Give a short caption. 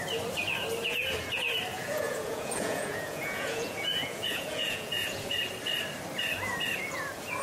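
Daytime town-square ambience recording: birds chirping and singing.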